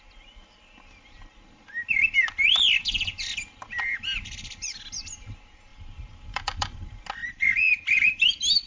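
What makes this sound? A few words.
bird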